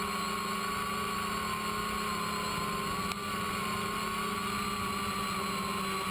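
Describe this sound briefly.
Quadcopter's electric motors and propellers whining steadily, heard close up from the frame, the pitch wavering up and down with throttle.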